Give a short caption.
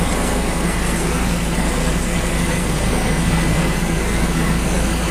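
Helicopter in flight heard from inside its cabin: loud, steady engine and rotor drone with a constant thin high whine over a rushing noise.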